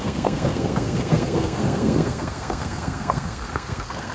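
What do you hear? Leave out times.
Suzuki SX4's tyres rolling slowly over a loose gravel and stone track, a steady crackle and crunch with small stones clicking and knocking under the wheels.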